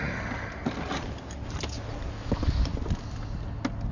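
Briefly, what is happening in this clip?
Scattered light knocks and clicks from handling a fishing rod and tackle in a canoe.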